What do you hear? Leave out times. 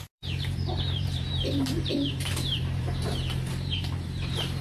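Domestic chickens clucking, with many short high peeps throughout, over a steady low hum.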